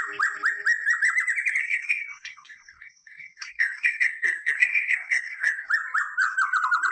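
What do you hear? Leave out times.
White-rumped shama singing loudly.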